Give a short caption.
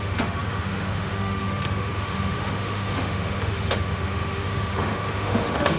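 Excavator engine running steadily while its bucket tears at the roof and eaves of an old brick building, with irregular crunches and cracks of breaking timber and masonry.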